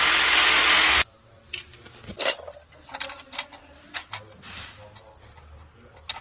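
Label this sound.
hand tools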